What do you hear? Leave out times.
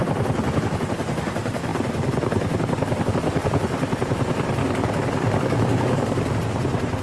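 Helicopter hovering low overhead with a steady, rapid rotor chop while it picks up a steel transmission tower section slung beneath it.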